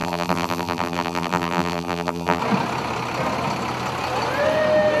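Steady road traffic noise from passing vehicles. About four and a half seconds in, a siren starts, rising in pitch and then holding a steady tone.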